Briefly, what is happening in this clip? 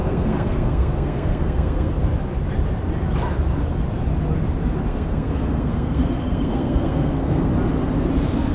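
Busy downtown street ambience: a steady rumble of traffic and buses with passers-by talking indistinctly.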